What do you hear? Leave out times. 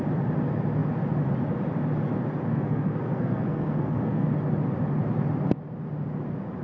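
Steady rushing noise of a tour boat's churning wake under way, over the low drone of its engine.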